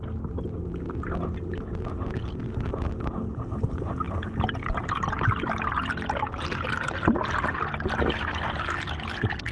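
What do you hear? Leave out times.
Underwater sound on a diver's camera: a steady low rumble of the water around the housing.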